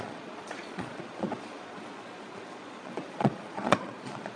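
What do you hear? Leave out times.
Hard plastic knocking and clattering as parts are handled and fitted inside a washing machine's plastic tub: a scatter of irregular knocks.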